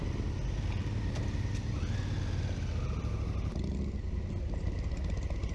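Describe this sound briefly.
Honda CRF1000L Africa Twin's parallel-twin engine running steadily under way, with a continuous low rumble of wind on the bike-mounted camera's microphone.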